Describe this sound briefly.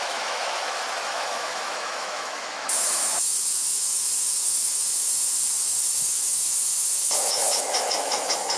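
Gauge 1 live-steam model of a BR Standard Class 4MT 2-6-4 tank locomotive running with its coaches: a steady hiss of steam mixed with the rattle of wheels on track, fading as the train draws away. After an abrupt change to a thinner high hiss.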